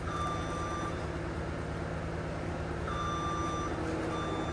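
A machine's engine running steadily while its reversing alarm beeps three times: once about half a second in and twice more in the second half.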